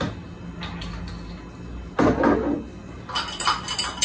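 A knock about two seconds in, then a stainless-steel funnel clinking against the glass neck of a liter bottle as it is handled and lifted out: a string of light metal-on-glass clinks.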